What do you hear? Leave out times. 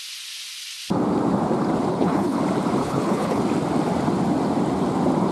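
River water rushing over rocks, a loud steady hiss.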